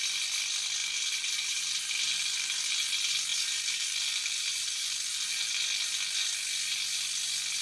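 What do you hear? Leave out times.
Makita 18V cordless impact wrench hammering continuously in reverse against a bolt tightened to 700 N·m that it fails to break loose.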